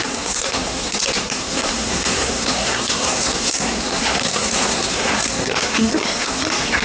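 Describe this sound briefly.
Close-miked eating: biting into and chewing a piece of grilled chicken, with many irregular sharp clicks and crackles of the mouth and food.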